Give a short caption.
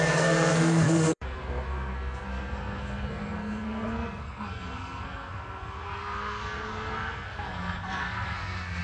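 Rally car engine running hard.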